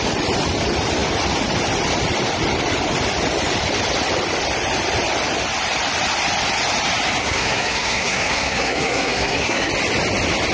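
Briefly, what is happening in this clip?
Steady rushing of a waterfall and river rapids, water pouring and churning over rocks.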